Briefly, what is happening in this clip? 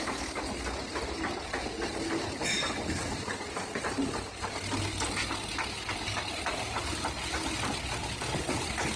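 Diehl veneer splicer running steadily while it feeds a sheet of wood veneer through its splicing head, a continuous machine hum with rapid ticking.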